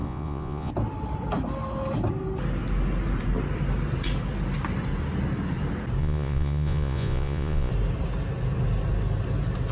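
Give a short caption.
HP DeskJet Ink Advantage 5075 inkjet printer printing a page: the print-head carriage shuttles back and forth with a repeating pattern of short whirring motor tones and clicks as the paper feeds out.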